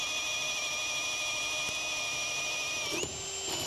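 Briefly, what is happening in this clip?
Cordless drill in low gear boring through a wooden board with a self-feeding spade bit: a steady motor whine.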